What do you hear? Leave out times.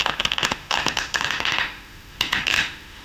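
A deck of oracle cards being shuffled by hand.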